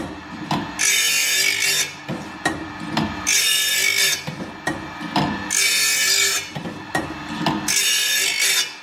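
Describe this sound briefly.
A carbide saw-blade sharpening machine's diamond grinding wheel grinds the teeth of a carbide-tipped circular saw blade one after another.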